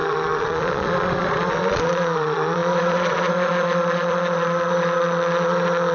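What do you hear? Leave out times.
HobbyKing FPV250 quadcopter's brushless motors and propellers whining steadily in flight, the pitch wavering up and down with the throttle.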